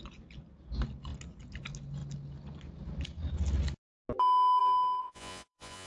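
Close eating sounds for about four seconds: fried chicken torn by hand and chewed, with many small crunchy clicks. Then a sudden cut to a loud, steady, high test-card beep lasting about a second, followed by TV static hiss.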